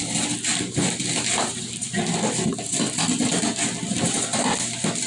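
A dog chewing and tugging at a cardboard box: irregular scraping and crunching of cardboard, with sharp knocks about a second in and again near the end.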